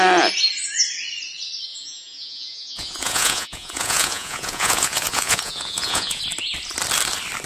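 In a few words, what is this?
cow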